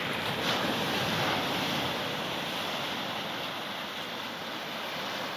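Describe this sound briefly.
Small sea waves washing in over rocks in shallow water.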